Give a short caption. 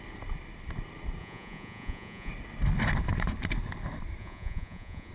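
Creek water running steadily over rocks, broken by irregular loud knocks and rustles.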